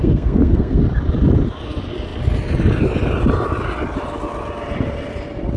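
Wind buffeting the microphone, heaviest in the first second and a half, then a faint distant engine drone with a steady hum through the rest.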